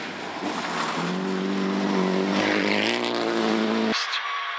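Nissan Silvia S15 rally car at full throttle on a gravel stage, its engine note climbing as it approaches and stepping in pitch a couple of times as it passes. The sound cuts off suddenly about four seconds in, giving way to the quieter engine heard inside the car.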